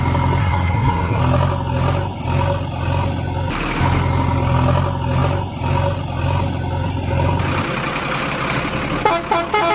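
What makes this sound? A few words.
truck engine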